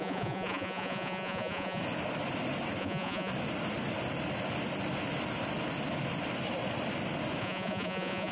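A small waterfall cascading over boulders into a rocky river: a steady rush of white water.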